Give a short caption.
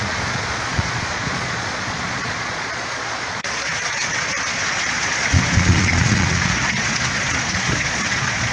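Heavy thunderstorm downpour, rain pouring steadily.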